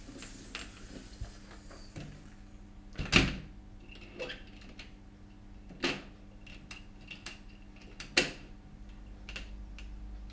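A door being opened and shut, the shut about three seconds in being the loudest knock, followed by a few fainter knocks every two or three seconds over a low steady hum.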